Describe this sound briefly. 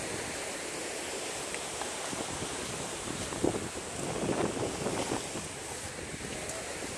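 Ocean surf washing against the rocks below a seawall, mixed with wind on the microphone, as a steady rushing noise.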